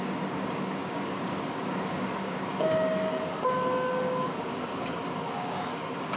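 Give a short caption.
R62A subway car pulling out of a station.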